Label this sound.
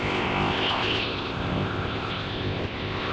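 truck engine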